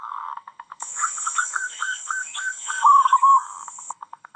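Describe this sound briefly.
Several zebra doves (perkutut) cooing and answering one another: overlapping runs of quick, short, repeated coos, with lower falling notes in between.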